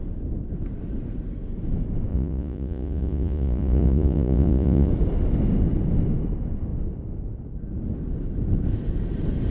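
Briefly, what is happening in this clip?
Wind rushing over the camera microphone in flight under a tandem paraglider.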